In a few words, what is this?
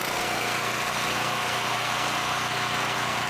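generator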